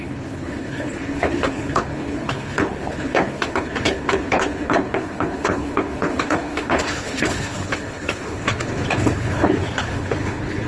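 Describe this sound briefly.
Butcher's cleaver chopping mutton on a wooden block.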